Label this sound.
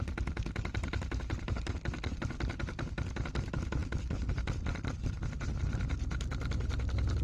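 toy concrete mixer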